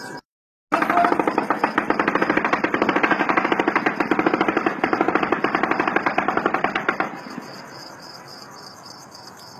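Long, unbroken burst of rapid, evenly spaced gunfire. It starts abruptly about half a second in and stops about seven seconds in, and it sounds like only one person shooting.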